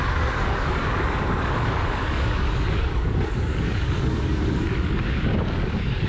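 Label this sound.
electric scooter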